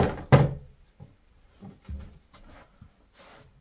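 Two sharp knocks about half a second apart as a roll of sticky tape is set down on a wooden table, followed by a few faint light handling sounds.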